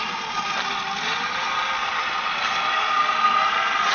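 Zip line trolley's pulley wheels rolling along the steel cable under a rider, a steady whirring whine that grows slightly louder as he picks up speed.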